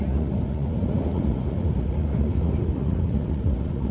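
Stadtbahn light-rail car running, heard from inside the car: a steady low rumble of wheels and drive.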